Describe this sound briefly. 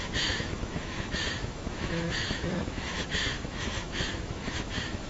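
Newborn baby breathing in sleep.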